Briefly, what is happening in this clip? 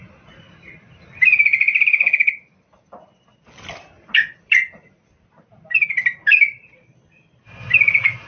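Yellow-vented bulbul calling.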